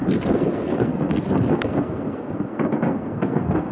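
Aerial fireworks shells bursting in a city display: a continuous rumble of overlapping explosions, with sharper bangs about once a second.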